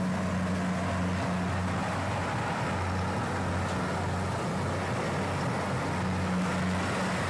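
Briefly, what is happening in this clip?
Kubota DC-105X combine harvester with a corn header running as it harvests corn: a steady engine drone under the dense rushing clatter of the header and threshing machinery taking in stalks.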